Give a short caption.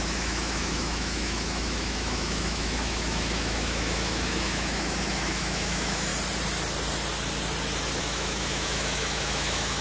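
Pressure washer's jet of water spraying and splashing on rock: a steady hiss, with a steady low hum underneath.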